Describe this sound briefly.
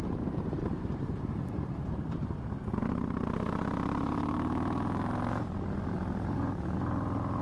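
Harley-Davidson Low Rider S 131-cubic-inch Milwaukee-Eight V-twin running loud through an S&S Super Street race-only 2-into-1 exhaust, its pitch rising and falling again and again as the throttle is rolled on and off.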